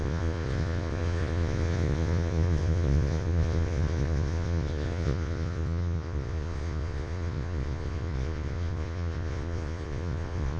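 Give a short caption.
Motorcycle running at road speed on a downhill ride, heard with a steady low rumble of wind and road noise.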